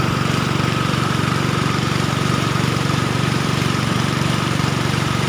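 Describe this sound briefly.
Small petrol engine driving a suction dredge pump, running steadily at a constant speed.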